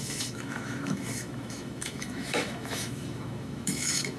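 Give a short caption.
Close-up eating sounds: chewing and biting on chow mein noodles, with scattered clicks of a metal fork and spoon against the plate.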